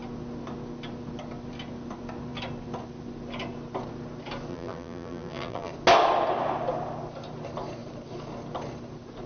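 Shop hydraulic press forcing a control arm bushing into its bracket, with light irregular clicks as it is worked. About five and a half seconds in comes one sharp, loud bang that rings out for about a second: the press-fit bushing suddenly giving and moving under the ram.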